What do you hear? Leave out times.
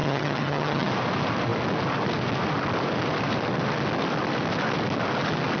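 Loud, steady wind rushing over the microphone, mixed with the road and engine noise of a vehicle moving at speed along a highway.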